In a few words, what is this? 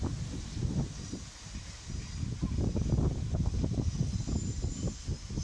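diesel train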